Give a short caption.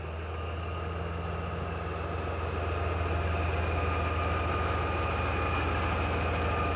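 A D19E diesel-electric locomotive running with a steady low engine drone that grows louder as it approaches.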